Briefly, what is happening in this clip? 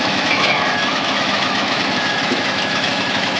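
Diesel farm tractor engines running steadily.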